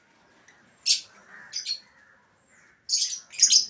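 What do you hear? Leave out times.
Caged African lovebirds chirping in rapid, high-pitched bursts.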